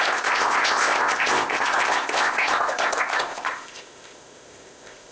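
Audience applause, many hands clapping at once, dying away after about four seconds.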